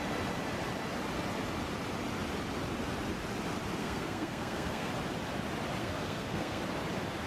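Loud, steady rushing of water from a fast spring-fed mountain stream tumbling over mossy rocks and the waterfall feeding it.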